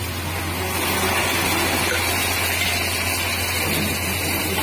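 Milky liquid poured from a steel vessel into a hot iron kadhai of fried masala, sizzling and hissing as it hits the hot pan; the hiss swells about a second in and holds steady.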